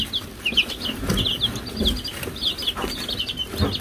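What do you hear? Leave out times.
A brood of Wyandotte chicks peeping.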